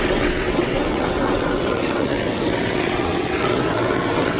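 Handheld blowtorch burning with a steady rushing hiss, its flame played over a frozen block of Coca-Cola to melt it.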